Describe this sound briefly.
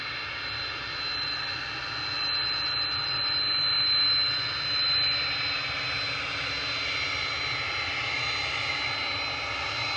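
Twin Pratt & Whitney Canada JT15D turbofans of a Hawker 400XP business jet running at taxi power, with a steady high whine over the engine noise. The sound grows steadily louder as the jet approaches.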